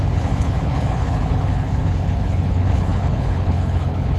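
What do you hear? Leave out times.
Detroit Diesel 8V92 two-stroke V8 of a Kenworth K100E Aerodyne cab-over truck running at road speed, heard from inside the cab.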